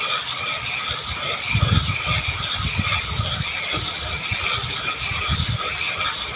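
Wind buffeting the microphone in uneven low gusts over a steady high-pitched outdoor drone.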